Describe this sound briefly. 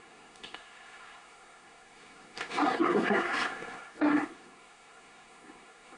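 A cord being pulled and knotted tightly around a rotary telephone's handset.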